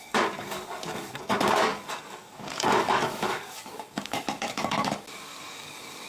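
Plastic container of frozen soup knocked and scraped against a metal camping pot to work the frozen block loose: a few separate knocks, then a quick run of taps about four and a half seconds in, followed by a faint steady hiss.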